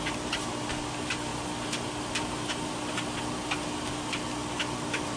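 Tombow watercolour marker tip tapping and flicking on card stock in short colouring strokes: light clicks about three times a second at uneven spacing, over a faint steady hum.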